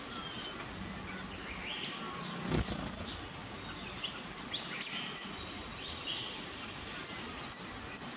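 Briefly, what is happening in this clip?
Morning chorus of birds: many rapid, high-pitched chirps and twitters overlapping without pause, with scattered short downward-slurred whistles.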